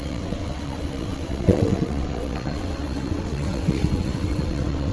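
Interior running noise of a C151A metro train car: a steady low rumble of wheels on the track. About one and a half seconds in comes a sharp knock with a brief falling squeal, then uneven low thuds.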